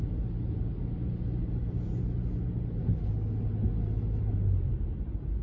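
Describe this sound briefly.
Car engine and tyre rumble heard from inside the cabin as the car pulls away and picks up speed.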